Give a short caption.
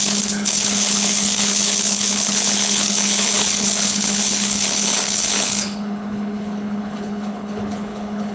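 MIG welder arc crackling as it lays beads on steel square tubing, in two runs.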